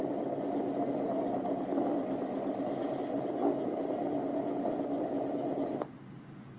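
Pure stock race car engine running steadily, heard from inside the cockpit, with rattling from the car. The sound cuts off abruptly about five and a half seconds in, leaving only a faint hum.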